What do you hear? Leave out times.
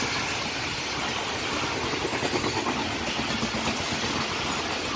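ZCU-30 diesel-electric locomotive approaching at speed with its engine running, growing louder.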